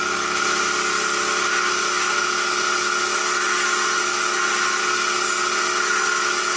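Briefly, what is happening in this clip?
Small electric motor of a homemade lathe running steadily with a high whine, spinning a wooden chess rook as it is worked by hand with a file or sandpaper.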